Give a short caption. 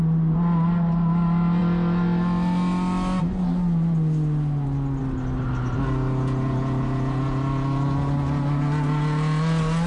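Acura RSX-S race car's four-cylinder engine running hard, heard from inside the cabin.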